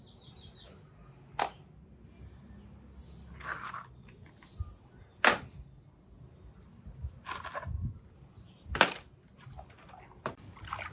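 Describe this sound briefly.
Hands splashing and swishing in a basin of water, washing plastic toys.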